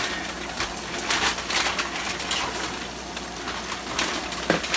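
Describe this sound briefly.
Ground beef frying in a skillet, a steady sizzle.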